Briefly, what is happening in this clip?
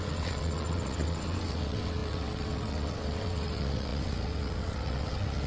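Steady low mechanical hum with a few fixed tones, unchanging throughout.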